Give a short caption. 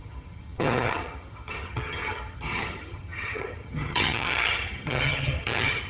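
Plastic and metal meat-grinder parts knocking on a wooden tabletop as they are handled.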